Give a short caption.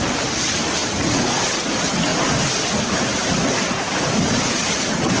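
Loud, steady rush of water spraying and splashing across a concrete floor.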